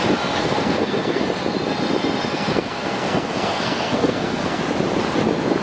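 A train running past with a steady rumble, heard over the street noise.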